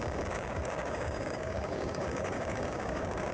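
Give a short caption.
Helicopter engine and rotor noise heard inside the cabin: a steady, unbroken drone with a faint high whine over it.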